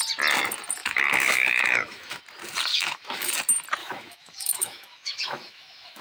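Metal neck chain on a young water buffalo clinking and rattling as the animal moves its head, with a louder higher-pitched animal call, its pitch wavering, about half a second in.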